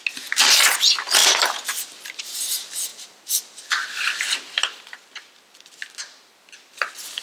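Sheet of origami paper rustling and crinkling as it is handled, turned over and creased by hand, loudest about half a second in, then lighter scrapes and soft crease clicks.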